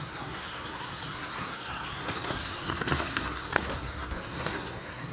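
Small birds chirping and twittering, faint, over quiet outdoor ambience, with a few soft footsteps on the mat path in the second half.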